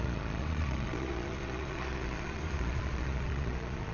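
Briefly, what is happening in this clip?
Engine sound of a radio-controlled Liebherr 574 model wheel loader, running steadily with a low pulsing drone whose pitch shifts a little as the loader drives.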